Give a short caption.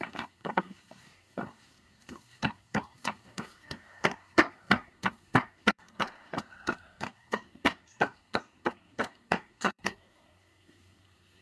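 A pestle pounding garlic and chilies in a wooden mortar: a few irregular strikes.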